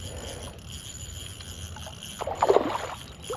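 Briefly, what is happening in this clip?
Water splashing.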